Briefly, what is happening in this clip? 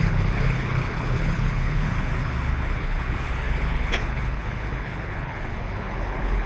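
Street traffic.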